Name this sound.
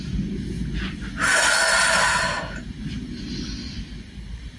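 breathing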